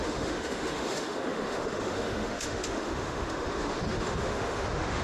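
Steady rush of a fast river current, with wind rumbling on the microphone more strongly near the end. A single short click about two and a half seconds in.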